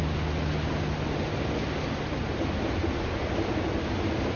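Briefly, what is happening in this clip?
Heavy rain falling on a car's roof and windscreen, heard from inside the cabin while driving, over a steady low engine and road drone.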